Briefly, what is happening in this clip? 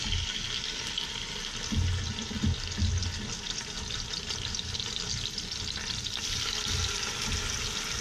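Two seasoned trout sizzling in a hot oiled pot.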